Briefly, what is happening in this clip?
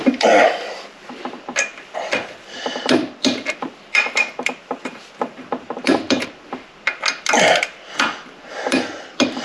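Ratchet of a click-type torque wrench clicking in short runs as the cylinder head bolts of a Yamaha G2 golf cart engine are tightened to torque.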